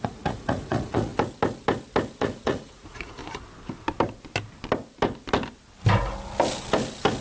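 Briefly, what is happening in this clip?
Hammer driving a small trim nail through vinyl soffit into hard wood.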